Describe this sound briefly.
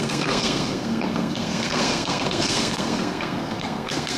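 Plastic film and backing sheets from a tempered-glass screen protector kit rustling and crinkling as they are handled, with small clicks.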